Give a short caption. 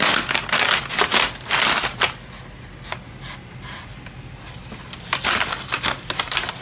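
Brown paper bag rustling and crinkling as a cat paws at it, pounces on it and pushes its head inside.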